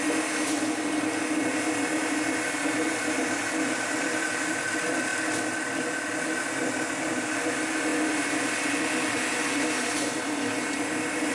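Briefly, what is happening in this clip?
Saw-blade polishing machine running steadily as its polishing head works the spinning steel body of a carbide-tipped saw blade: an even machine noise with a low hum and a higher whine over it.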